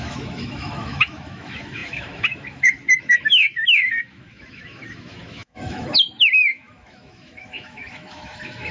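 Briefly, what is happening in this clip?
Birds chirping.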